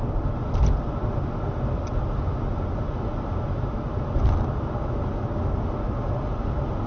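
Steady road and tyre noise inside a car's cabin while cruising at motorway speed. Three short knocks cut through it: about a second in, around two seconds, and a louder one at about four and a half seconds.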